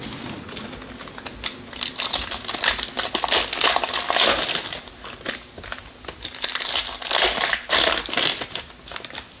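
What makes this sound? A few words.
foil wrapper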